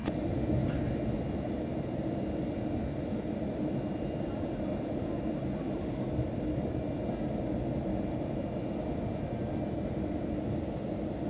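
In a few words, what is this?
jet airliner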